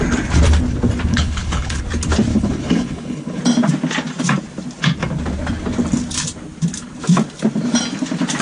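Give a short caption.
A knife chopping vegetables on a wooden cutting board: many irregular sharp knocks and clicks, mixed with dishes and utensils clattering.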